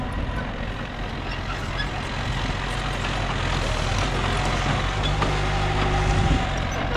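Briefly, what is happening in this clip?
Mini bulldozer engine running steadily under work, its pitch shifting a few times, with scattered sharp clanks over the top.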